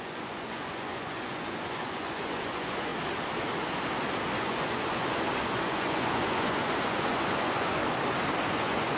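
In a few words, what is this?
waterfall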